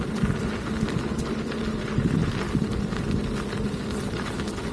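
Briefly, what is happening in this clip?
Begode Master electric unicycle being ridden along a gravel and dirt trail: rolling tyre noise and rumbling wind on the microphone over a steady low hum.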